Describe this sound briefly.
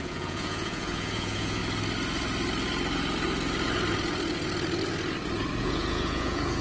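Stump grinder with an air-cooled engine running steadily while its spinning cutter wheel grinds into a tree stump and throws wood chips. The low engine note shifts a few times as the wheel bites into the wood.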